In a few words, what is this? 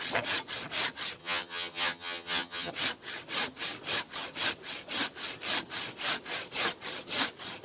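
handsaw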